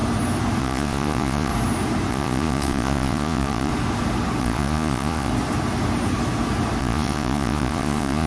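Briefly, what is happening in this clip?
Commercial kitchen exhaust hood fan running steadily, a constant rushing noise with a low hum, with a few faint clicks now and then.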